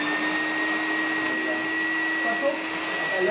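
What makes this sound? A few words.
vacuum cleaner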